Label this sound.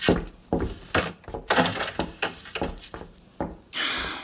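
footsteps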